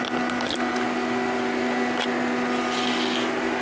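Hitachi Seiki HT CNC lathe running through its program with a steady machine hum, with a cluster of sharp clicks about half a second in and a single click near the middle.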